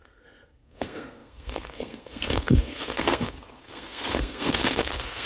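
Footsteps crunching through dry grass and leaves and pushing through brushy undergrowth, starting about one and a half seconds in and getting busier toward the end, after a single click just over half a second in.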